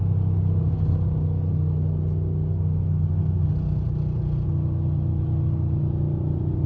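Car engine and tyre noise heard inside the cabin while cruising at highway speed: a steady, loud low drone with no change in pitch.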